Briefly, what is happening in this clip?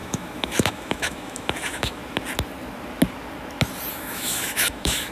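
Stylus tapping and scratching on a tablet's glass screen as equations are handwritten: a string of irregular sharp clicks.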